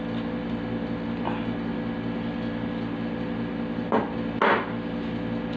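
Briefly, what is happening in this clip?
A steady machine hum runs throughout.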